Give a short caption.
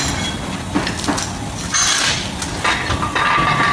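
Steel chain and hook clanking and clinking against the pulling tower of a chassis-straightening bench as a pull is rigged on the damaged front apron. Several sharp metal knocks.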